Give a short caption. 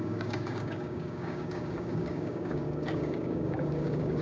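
Cloth wiping across a desktop, a rubbing sound that swells and fades with the strokes, with a few light knocks as a plastic cleaner bottle is moved and set down.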